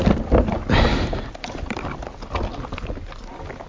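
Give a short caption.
Branches and brush crackling, snapping and scraping right against a helmet camera, with irregular knocks and rustles, as riders push through a thicket to reach a dirt bike down in the undergrowth.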